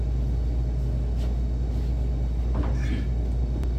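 Steady low rumble of café room noise, with a brief voice about three seconds in and a single sharp click near the end.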